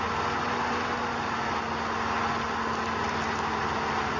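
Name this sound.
RC truck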